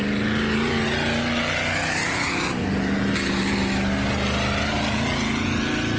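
Engine of a modified racing tractor running hard as it drives past close by, a steady low note throughout. A second tractor can be heard further off.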